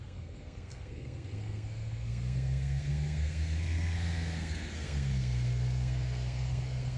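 A motor vehicle's engine on a road close by, a low drone with some road hiss. It grows louder from about one and a half seconds in, dips briefly about four and a half seconds in, swells again, then eases off near the end.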